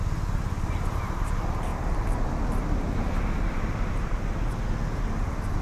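Steady rumble of city road traffic from a nearby avenue.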